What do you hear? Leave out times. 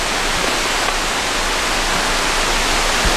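Steady rushing of a nearby waterfall, an even wash of water noise.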